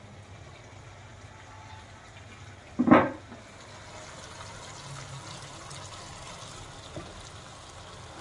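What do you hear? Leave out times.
Thick spiced tomato-and-milk masala sizzling and bubbling in oil in a kadhai.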